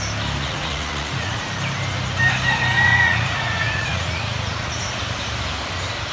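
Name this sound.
rooster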